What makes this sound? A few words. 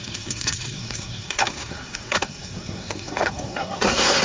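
car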